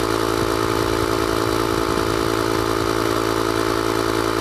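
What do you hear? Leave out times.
Small 12-volt piston air compressor built into a portable jump starter, running steadily as it pumps up a car tire through a hose screwed onto the valve. It makes a constant motor drone.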